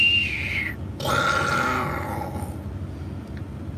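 A man's short whistle on one pitch that sags and stops about a second in. After a brief gap comes a drawn-out closed-mouth hum or grunt from his voice, over a low rumble from the parked vehicle.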